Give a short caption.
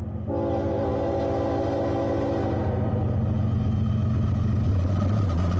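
Multi-chime air horn of an approaching freight train's lead locomotive, a GE ES44AC.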